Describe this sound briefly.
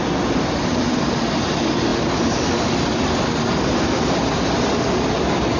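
N700-series Shinkansen train pulling out along a platform track: a steady rumble of wheels and running gear that grows a little louder as it picks up speed.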